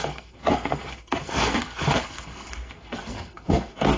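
Cardboard sneaker boxes and their lids being handled: about half a dozen sharp knocks as boxes and lids are set down, with rustling in between.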